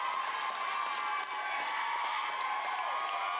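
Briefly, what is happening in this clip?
Large crowd cheering, shouting and applauding in a large stone hall, many voices at once.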